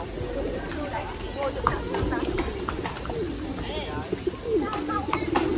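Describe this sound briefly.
A flock of domestic pigeons cooing, many calls overlapping continuously, with voices in the background.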